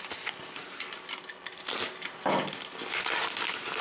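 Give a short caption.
White plastic bubble mailer crinkling and rustling as it is handled and opened.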